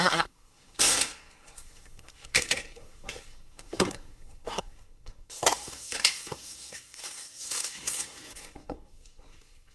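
Dishes and cutlery knocking and clinking in a string of irregular sharp hits, loudest near the start.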